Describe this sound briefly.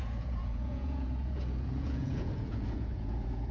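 A large vehicle's engine idling, a steady low rumble, with a few faint clicks over it.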